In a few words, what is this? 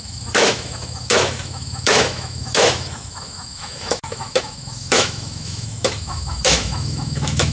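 strikes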